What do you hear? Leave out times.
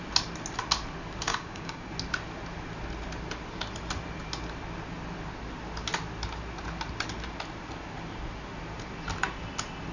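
Computer keyboard keystrokes: single clicks at irregular intervals.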